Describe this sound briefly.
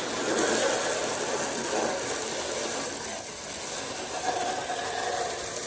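A garden hose spraying a jet of water onto a car bumper, a steady hiss and spatter of water hitting plastic as the freshly sanded bumper is washed down.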